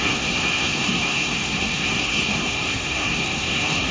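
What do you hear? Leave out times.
Large sawmill band saw running steadily as eucalyptus planks are fed through and ripped, giving a continuous loud hiss with a high-pitched edge.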